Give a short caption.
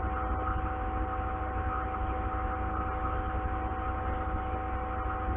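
Steady electrical hum: several held tones over a low rumble, unchanging.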